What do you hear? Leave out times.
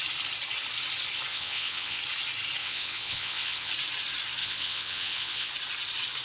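Hilsa fish steaks sizzling as they shallow-fry in hot oil in a nonstick pan.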